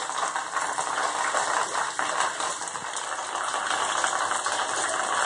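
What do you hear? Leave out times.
Water leaking through a sagging, water-damaged plaster ceiling and falling in thin streams, splattering onto the floor below in a steady dense patter. The residents take it for water from the upstairs neighbours' shower.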